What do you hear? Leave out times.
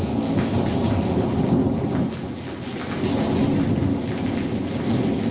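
Thunderstorm with heavy rain pouring steadily and rolling thunder.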